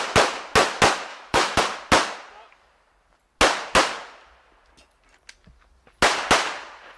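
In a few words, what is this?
pistol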